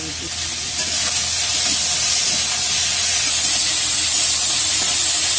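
Food sizzling in hot oil in a metal frying pan over a fire while a spatula stirs it. A few sharp scrapes and knocks of the spatula on the pan sound over the steady sizzle, which grows louder about half a second in.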